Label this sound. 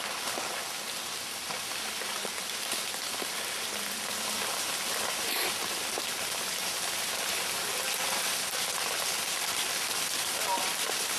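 gunshot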